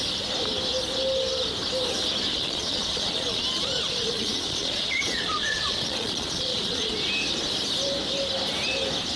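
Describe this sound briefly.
Male spotless starling singing: a faint, rambling run of sliding whistled notes, over a steady high chirring in the background.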